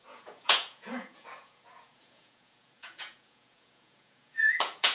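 Pit bull giving several short, sharp barks in small clusters, with a brief high-pitched note just before the last pair.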